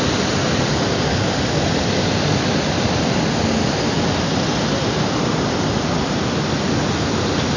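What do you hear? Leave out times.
Steady low rumble of city traffic, an even, unbroken hum.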